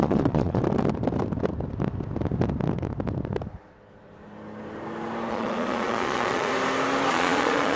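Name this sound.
car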